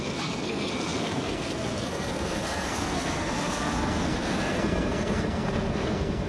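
Boeing 717's two rear-mounted Rolls-Royce BR715 turbofans at takeoff thrust: a loud, steady jet roar as the airliner lifts off and climbs out, with a faint engine whine that sinks slightly in pitch.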